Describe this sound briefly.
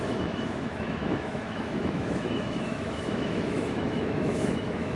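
Steady low rumbling noise of strong wind on the microphone, with faint, high reversing-alarm beeps from container terminal machinery coming and going.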